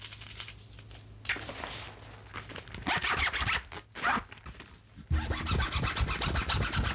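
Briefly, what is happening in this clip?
Close-miked ASMR handling of unboxing packaging.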